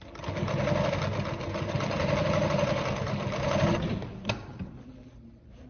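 Consew 146RB-1A-1 walking-foot industrial sewing machine running steadily for about four seconds as it stitches through layered cotton fabric, then stopping, followed by a single sharp click.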